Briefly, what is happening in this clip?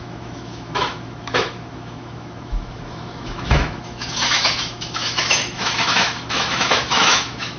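A metal spoon scraping and tapping inside a small plastic cup. A few light clicks come first.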